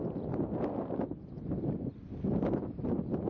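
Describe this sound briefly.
Wind buffeting the microphone, a gusty low rumble that rises and falls.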